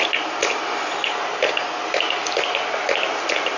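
Pump spray bottle of Lindy's Stamp Gang Sidewalk Chalk spray pressed slowly, so it sputters instead of spraying evenly: a string of quiet, irregular clicks and spits as the liquid splats onto cardstock.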